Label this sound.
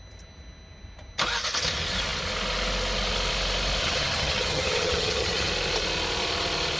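car engine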